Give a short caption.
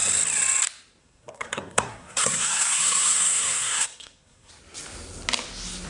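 Cordless drill/driver unscrewing a wall plate cover, after a few clicks of handling. It whirs in two runs.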